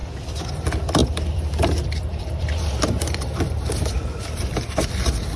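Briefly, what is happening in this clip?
Plastic air box and intake pipe being worked loose and lifted out of a car's engine bay, pulled free of its rubber mounting bungs: scattered sharp knocks and clicks of plastic.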